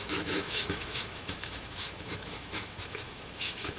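A red pencil scratching on paper in quick, light sketching strokes, several a second, faint.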